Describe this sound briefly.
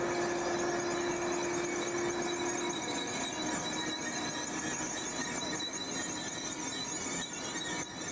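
Train moving with its steel wheels squealing against the rails: several steady high-pitched tones at once over rolling noise.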